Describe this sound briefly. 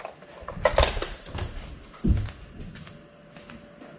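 A series of clicks and knocks as a small FPV drone is handled and set down on a tile floor.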